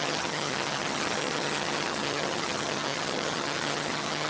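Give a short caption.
Ocean surf: a steady, even wash of breaking waves, swelling and easing only gently.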